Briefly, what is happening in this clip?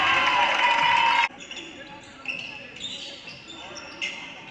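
Game sound in a school gym: a basketball dribbling on the hardwood court amid voices from the players, benches and spectators. It gets louder in three stretches that start and stop abruptly.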